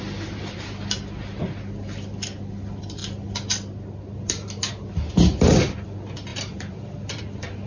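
Hand tools and copper wire being handled on a wooden worktop: scattered light clicks and taps, with a few loud knocks a little past halfway, over a faint steady hum.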